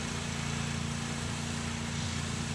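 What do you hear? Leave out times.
A pressure washer's gas engine running steadily: a constant hum under an even hiss.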